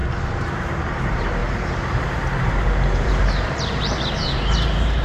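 Outdoor ambience: a steady low rumble and hiss, with a short flurry of high bird chirps about three and a half seconds in.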